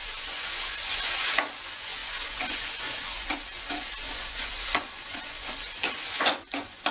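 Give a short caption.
A spatula scraping and knocking against a steel kadhai as mawa (khoya) is stirred and mashed over the flame, with a sizzling hiss as the mawa heats and softens.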